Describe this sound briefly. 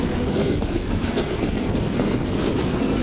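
Passenger train running along the track, a steady loud rumble and rattle of the carriage and its wheels on the rails, heard at an open carriage window.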